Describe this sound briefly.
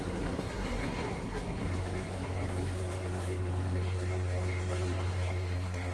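VIA Rail passenger train rolling past, its cars clicking over the rail joints and switches.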